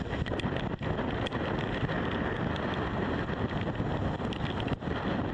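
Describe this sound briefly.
Strong storm wind from Hurricane Irene buffeting the microphone: a loud, steady rush with many small clicks through it, the rough water of the lake lost underneath.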